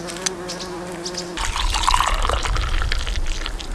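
A fly buzzing close by in a steady hum. About one and a half seconds in, this gives way to water pouring from a stainless steel kettle into a mug, with a low rumble under it.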